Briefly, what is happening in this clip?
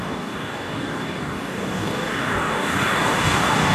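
Road traffic passing.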